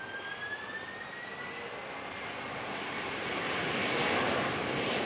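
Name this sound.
jet airliner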